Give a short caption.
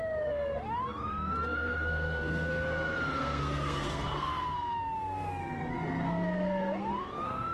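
Police car siren wailing: a single tone sweeps up quickly.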